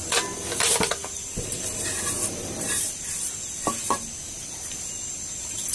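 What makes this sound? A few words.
pouring water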